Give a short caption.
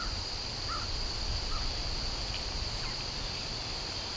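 Steady, high-pitched chorus of evening insects.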